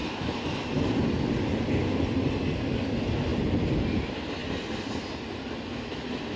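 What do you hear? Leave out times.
Autorack freight cars of a long train rolling past, their steel wheels running on the rails in a steady rumble. The rumble swells and eases in stretches as the cars go by.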